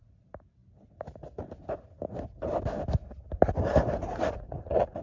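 Rustling and scraping of a person crawling under a vehicle on a concrete garage floor: a run of irregular scuffs and clicks, thickest about three to four seconds in.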